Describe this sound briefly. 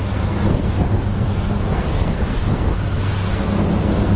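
Fishing panga's outboard motor running steadily at speed, a constant low hum, under the rush of water along the hull and wind buffeting the microphone.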